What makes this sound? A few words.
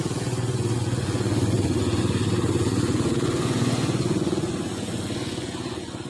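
engine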